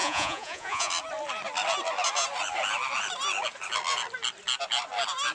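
A large flock of flamingos calling all together: a loud, continuous chorus of many short calls overlapping one another.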